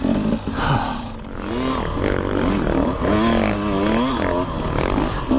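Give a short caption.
KTM dirt bike's engine close up, revving up and down over and over as it is ridden through snow.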